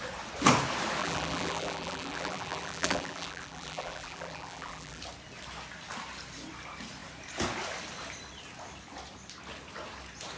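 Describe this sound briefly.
Water trickling and splashing, a steady noisy wash broken by three sharp knocks.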